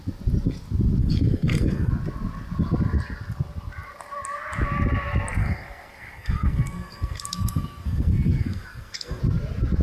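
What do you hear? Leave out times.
Outdoor ambience.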